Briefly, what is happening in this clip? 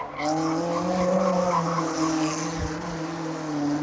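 Small racing saloon car's engine pulling hard uphill.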